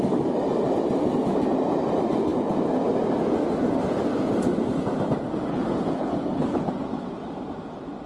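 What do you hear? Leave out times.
LMS Royal Scot class 4-6-0 steam locomotive No. 46100 and its train of coaches running through at speed. It grows louder as it approaches.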